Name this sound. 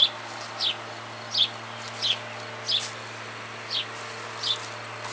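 bird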